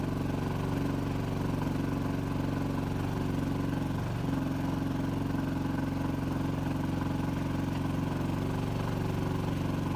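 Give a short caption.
6.5 hp Predator single-cylinder four-stroke engine pushing a small boat, running steadily at an even throttle.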